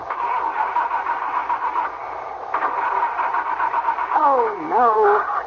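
Car starter cranking the engine in two tries of about two seconds each without it catching, which the driver puts down to something having shorted out. A voice comes in near the end.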